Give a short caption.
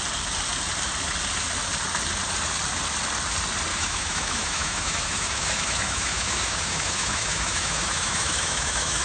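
Steady splashing hiss of water falling into an ornamental pond, from a fountain's spray jet and a small waterfall pouring over a rough stone wall.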